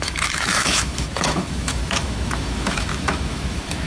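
A metal knife stirring cement-based powder into water in a plastic tub: gritty scraping and clicks of the blade against the tub, while the powder is still not taken up into the liquid. A stretch of scraping in the first second, then one sharp click about one and a half seconds in and a few lighter ticks.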